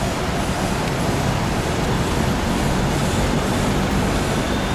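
Steady city street traffic: a continuous rumble of cars on the road, with no single standout event.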